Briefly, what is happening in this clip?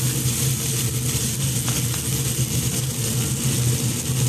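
Ground beef, onion and tomato sizzling steadily in a wok, with a slotted spatula stirring and scraping now and then, over a steady low hum.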